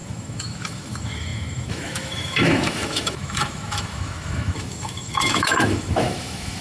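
Pistol-grip brake caliper piston compressor tool being worked on a brake caliper and then pulled off it: scattered faint metal clicks and tool clatter. There is a louder clack about two and a half seconds in and a short burst of sharp clicks around six seconds.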